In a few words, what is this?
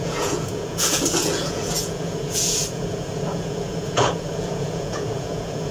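kitchen utensils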